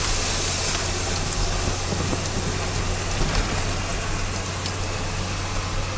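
Isuzu self-loader truck's diesel engine running at steady road speed, heard from inside the cab with tyre and wind noise as an even rushing haze over a constant low hum.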